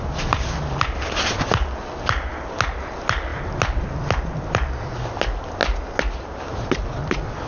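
A hatchet knocking on the top of a short wooden stake to drive it into the snowy ground. There are about fifteen sharp wooden strikes, roughly two a second, with slightly uneven spacing.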